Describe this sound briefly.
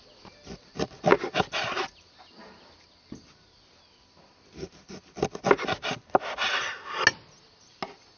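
Chef's knife slicing through a slab of pork fat and knocking on a wooden cutting board: three bursts of cutting strokes and taps, over a faint steady high tone.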